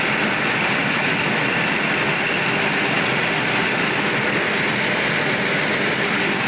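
High-speed 1+6 skip stranding machine for 630 mm bobbins running, its cradles spinning: a loud, steady mechanical noise that does not change.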